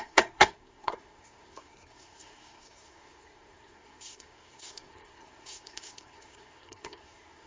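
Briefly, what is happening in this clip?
Light scattered taps and clicks of craft supplies and tools being handled while paste is dabbed onto a box.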